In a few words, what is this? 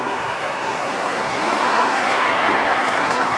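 traffic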